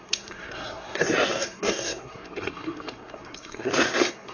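Close-up mouth sounds of a person eating seaweed from seaweed soup: chewing with small wet clicks, and louder slurps about a second in and again near the end.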